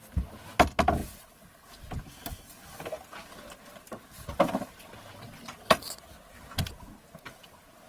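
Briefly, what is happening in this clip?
Clattering knocks and clinks of rummaging for tools in a sailboat's cockpit locker, its wooden lid lifted and let down.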